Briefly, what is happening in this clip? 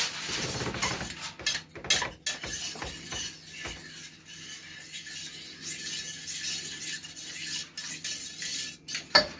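Metal whisk stirring thickening pudding custard in a stainless steel saucepan, scraping and clinking against the pot's sides and bottom, with a few sharp knocks.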